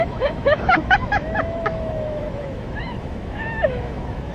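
A person's voice, not words: a run of short quick vocal bursts in the first second or so, then a long drawn-out note that slowly sinks, and two brief calls near the end, over steady background noise.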